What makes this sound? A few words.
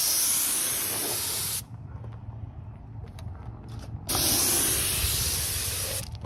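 spray gun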